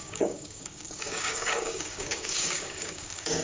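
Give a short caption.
Metal spoon scraping and clinking against a steel kadhai as sugar and water are stirred.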